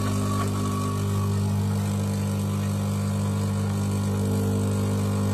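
Pump of a De'Longhi PrimaDonna Elite fully automatic espresso machine running as it brews espresso into a glass of milk: a steady low hum that starts suddenly.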